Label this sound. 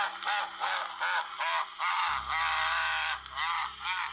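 talking doll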